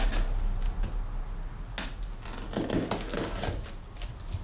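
Cardboard box being opened by hand: irregular scraping and rustling of the cardboard and packing tape, with a sharp click about two seconds in.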